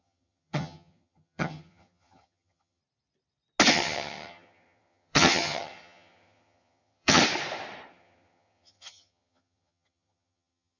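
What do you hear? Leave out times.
Handgun shots fired in a practical-shooting string.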